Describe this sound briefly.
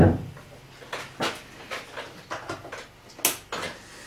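Handling noises on a wooden workbench.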